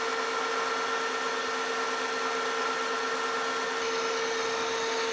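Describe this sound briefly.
Metal lathe running under a heavy roughing cut on a metal bar: a steady hum from the spindle and gearing with the hiss of the cut.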